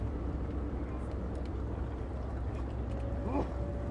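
Steady low outdoor rumble with faint voices in the background. A short wavering call rises and falls about three and a half seconds in.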